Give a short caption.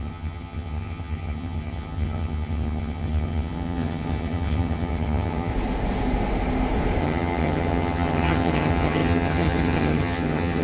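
Freight train pulling into a station behind a diesel-electric locomotive.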